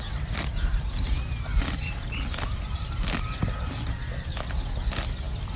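A horse cropping grass up close: irregular sharp tearing and chewing clicks, about two a second, over a steady low rumble.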